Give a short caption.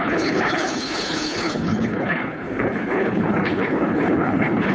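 A car crashing into a brick wall, a long, loud crunch and grind of buckling metal drawn out as the crash plays in slow motion.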